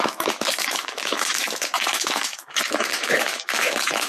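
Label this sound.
plastic bag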